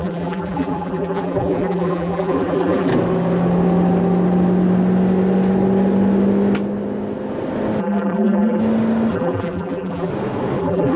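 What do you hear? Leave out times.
Stock Mitsubishi Lancer Evolution IX MR's turbocharged four-cylinder engine running hard on track, heard from inside the cabin.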